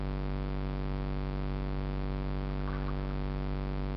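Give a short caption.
Steady electrical hum with many even overtones and a hiss above it, unchanging in level throughout.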